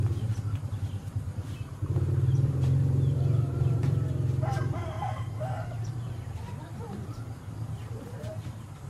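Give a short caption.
A rooster crowing in a village yard over a steady low hum.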